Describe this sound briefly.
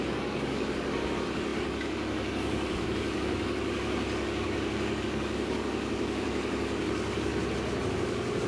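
Marble floor grinding-and-polishing machine running steadily as it works a wet Ziarat white marble floor: a continuous motor drone with grinding noise.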